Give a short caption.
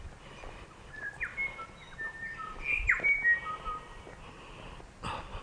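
Birds calling outdoors.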